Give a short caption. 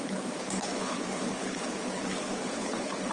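A few faint, sharp computer mouse clicks over a steady low hiss.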